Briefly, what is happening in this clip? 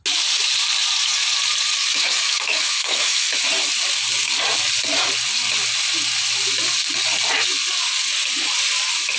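Chopped onion, garlic and bell peppers sizzling in hot oil in a wok, with many short scrapes and taps of the spatula against the pan as they are stirred.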